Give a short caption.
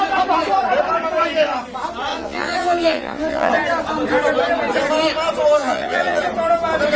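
A crowd of men arguing, many voices talking and shouting over one another at once, without a break.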